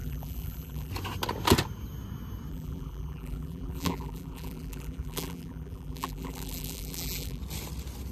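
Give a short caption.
Picnic gear being handled in a plastic storage crate: scattered clicks and knocks of metal and plastic items, including a metal sandwich toaster being lifted out, with a plastic bag rustling.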